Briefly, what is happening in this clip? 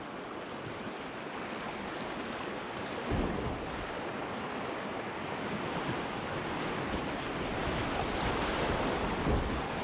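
Rushing whitewater of a river rapid, growing steadily louder throughout.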